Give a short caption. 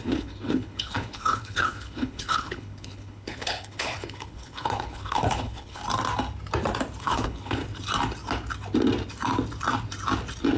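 Hard ice being bitten and chewed close to the microphone: a dense run of sharp crunches and cracks.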